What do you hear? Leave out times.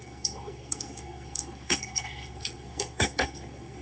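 Metal spoons clinking and scraping against plates of rice, in scattered sharp clicks.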